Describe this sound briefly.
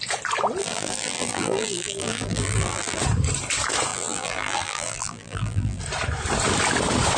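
Someone wading through shallow, muddy water, with irregular splashes and sloshes from each step.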